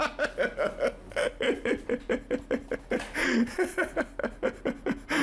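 A man laughing in a long run of short, quick chuckles, about five a second, with a louder breathy burst of laughter around the middle.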